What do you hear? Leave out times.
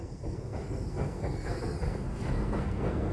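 R62A subway train pulling out of a station and running past.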